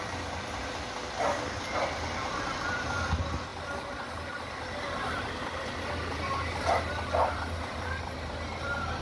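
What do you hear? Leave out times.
Diesel engine of a coach bus pulling away and fading down the street.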